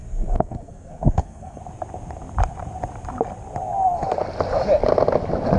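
Muffled underwater rumble from a camera held below the water's surface, with several sharp knocks as it is handled. About four seconds in it comes up into open air, bringing a brighter hiss and a faint voice.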